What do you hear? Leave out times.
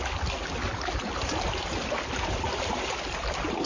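Wind gusting on the microphone, a low rumble that swells and fades, over small waves lapping at a rocky shore.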